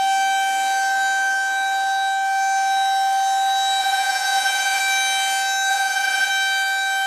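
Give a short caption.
Federal Signal 2001-SRN rotating electromechanical outdoor warning siren sounding the steady "alert" tone used for a tornado watch test.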